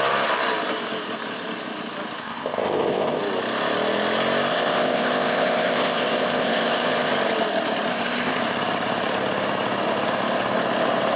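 Engine of a giant-scale RC Bücker Jungmeister biplane model running at low throttle while it taxis. It eases off about a second in, picks up again near three seconds, then runs at a steady idle.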